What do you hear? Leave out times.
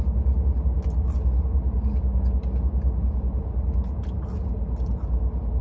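Steady low rumble of a car's interior, with a faint hum and a few scattered soft clicks.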